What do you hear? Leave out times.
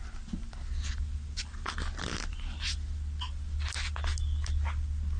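Handling noise from a handheld camera moving about inside a coach: scattered clicks, rustles and light knocks.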